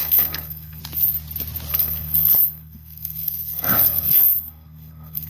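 Light metallic jingling and clinking in several short bursts, over a steady low drone.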